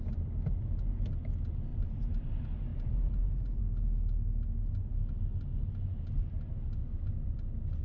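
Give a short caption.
Steady low rumble of engine and road noise heard from inside a moving car's cabin, with a few faint clicks scattered through it.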